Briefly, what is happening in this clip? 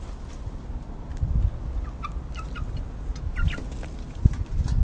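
Chickens clucking now and then in short, scattered notes, with a few brief rustling noises.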